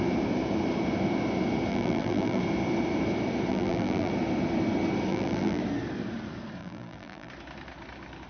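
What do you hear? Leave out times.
Front-loading garbage truck's diesel engine revving up and holding a steady high speed, with a thin whine on top, as it drives the hydraulics.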